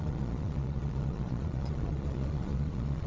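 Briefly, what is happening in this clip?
Motorbike engines idling at a standstill: a steady, low-pitched pulsing hum that holds even throughout.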